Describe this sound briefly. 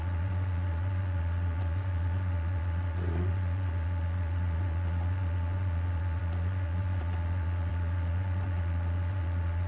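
Steady low electrical hum with a few fainter steady tones above it and light hiss, unchanging throughout.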